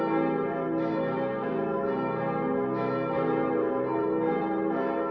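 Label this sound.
church bells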